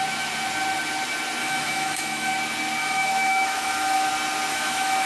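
Steady whine and hiss of a running 1000 W FM power amplifier, with a single sharp click about one and a half seconds in as the FM exciter is switched on.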